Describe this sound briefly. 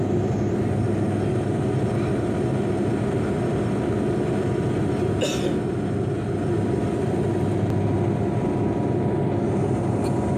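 Inside the cabin of a Bombardier Dash 8 Q400 turboprop descending on approach with its landing gear down: the engines and propellers make a loud, even drone with a steady low hum.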